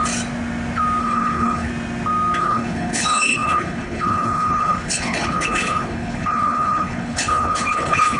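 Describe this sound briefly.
Caterpillar 319D LN excavator's diesel engine running steadily.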